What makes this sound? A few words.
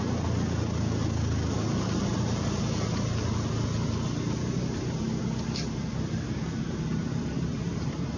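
background noise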